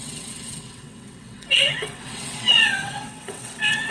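Cat meowing: three short, high meows about a second apart, each falling in pitch, starting about halfway through.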